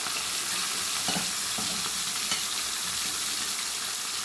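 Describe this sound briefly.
Pieces of traíra fish deep-frying in hot oil in a pot: a steady, even sizzle.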